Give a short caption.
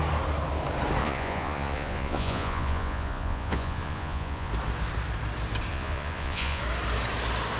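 A motor vehicle's engine running with road traffic noise, a steady low rumble, and a couple of sharp clicks.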